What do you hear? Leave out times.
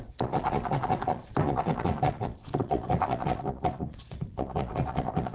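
A metal coin scraping the scratch-off coating from a paper lottery ticket in quick back-and-forth rasping strokes.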